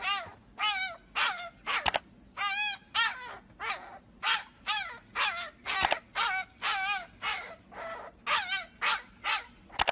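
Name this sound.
animal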